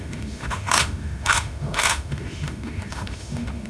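Plastic puzzle cube being handled and twisted: three short, sharp clicks about half a second apart, starting about half a second in.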